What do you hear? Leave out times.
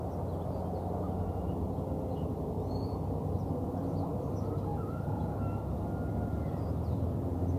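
Outdoor ambience.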